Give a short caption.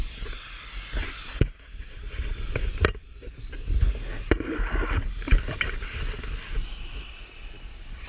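Handling noise from a camera in a waterproof case: rubbing, scraping and knocking against the case as it is moved about, with low rumbling and many sharp clicks.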